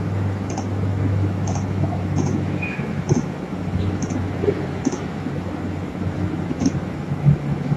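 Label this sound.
computer mouse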